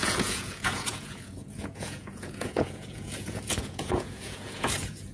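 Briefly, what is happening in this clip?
Paper and cardboard packaging handled by gloved hands: irregular rustling and crinkling of a folded paper leaflet and a card box, with many sharp taps and clicks as the lid and inserts are moved.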